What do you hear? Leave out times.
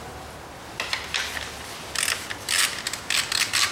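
Hand ratchet clicking in quick runs as the bolts holding the spark-plug wire cover are undone. Later the runs give way to scattered single clicks and knocks from the tool and parts.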